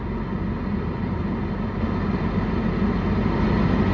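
Car air-conditioning blower fan running at a high setting, a steady, loud rush of air that grows louder toward the end, over the low hum of the idling engine.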